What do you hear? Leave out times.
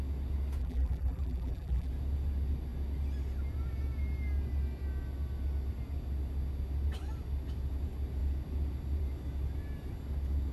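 Steady cabin noise of a CRJ900 airliner descending on final approach: a low rumble of air and tail-mounted CF34 turbofans, with a faint steady high whine.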